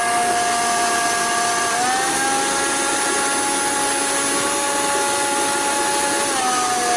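Electric mixer grinder with a stainless steel jar running, grinding frozen watermelon chunks. The motor makes a steady loud whine; its pitch rises about one and a half seconds in and drops back near the end.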